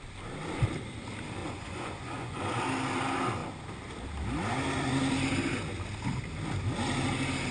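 Kawasaki jet ski engine running low, revving up about four seconds in, holding a higher steady note, then easing off near the end.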